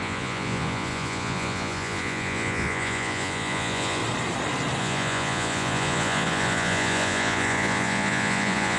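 Motor vehicles running across the bus terminal: a coach's diesel engine pulls away and a motorbike passes close by. The steady engine hum grows louder toward the end.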